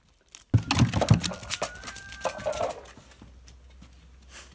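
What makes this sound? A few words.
rooster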